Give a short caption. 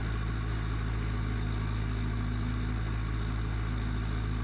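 Ursus 1014 tractor's turbocharged four-cylinder diesel (Martin Z 8002.12, 4.6 litres) running loud and steady at a constant engine speed while pulling a disc harrow through stubble.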